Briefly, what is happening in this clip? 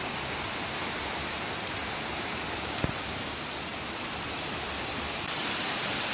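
Water of a small artificial waterfall cascading over a stone wall into a pool: a steady rushing.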